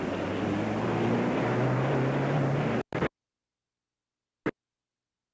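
A vehicle running with a steady hum that rises in pitch, then the sound cuts off abruptly about two and a half seconds in, leaving dead silence broken by a brief burst and one click.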